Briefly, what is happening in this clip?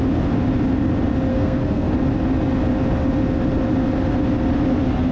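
2021 Honda CB650R's inline-four engine, through an Akrapovic titanium full-system exhaust with the dB killer removed, running at highway speed.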